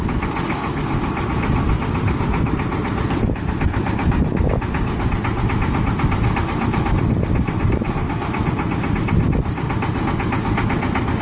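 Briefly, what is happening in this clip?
Diesel engine of a boom lift running steadily with a fast, even chatter.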